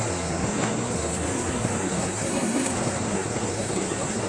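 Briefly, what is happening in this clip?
Clay brick production line running: steady machinery noise from the conveyor carrying stacks of freshly cut hollow bricks.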